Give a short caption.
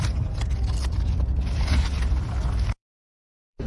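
Leaves rustling and crinkling as hands search leafy greens and pick a caterpillar off, with scattered short rustles over a steady low outdoor rumble.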